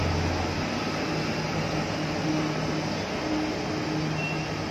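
KTM ETS electric multiple-unit train pulling away along the track: a steady rushing rumble of wheels and running gear with a faint electric hum, slowly fading. A brief low rumble sounds just after the start.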